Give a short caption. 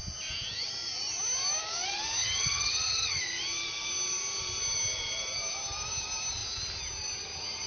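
Electric motors and geared drivetrains of RC rock-crawler trucks whining as they climb over rock.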